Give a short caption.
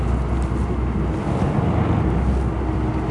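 Fishing boat's engine running steadily with a low hum, with wind on the microphone.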